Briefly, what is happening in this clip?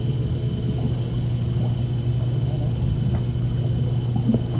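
Steady low hum with a thin, high-pitched whine running over it, typical of a home camcorder's sound track. Faint distant voices and a few light knocks come through now and then.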